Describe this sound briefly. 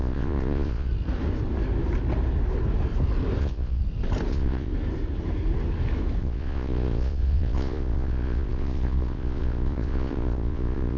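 Wind rumbling over the camera microphone as a Scott Genius full-suspension mountain bike rolls at speed down a dirt singletrack, with steady tyre noise over dirt and rock and occasional rattles from the bike.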